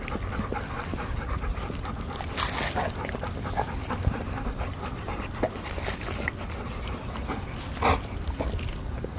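Golden retrievers panting close by, with a few short smacking clicks scattered through.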